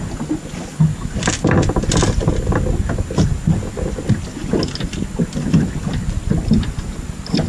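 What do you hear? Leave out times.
Irregular knocks, clicks and rustles from a fishing rod and spinning reel being handled against the boat's hard deck.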